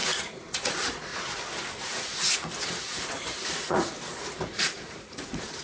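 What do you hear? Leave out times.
Cardboard laptop boxes and foam packing being handled.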